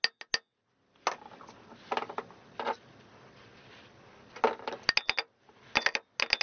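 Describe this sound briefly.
Metal parts of a vintage bench grinder's motor, its cast end housings and rotor shaft, handled and knocked together: scattered clinks and knocks.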